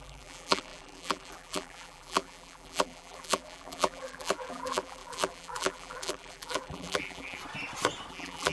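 Knife chopping on a wooden cutting board: sharp knocks at an even pace of about two a second, starting about half a second in.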